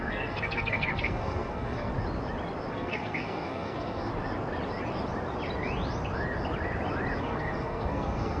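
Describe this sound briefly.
Birds chirping in short, repeated calls over a steady background hiss.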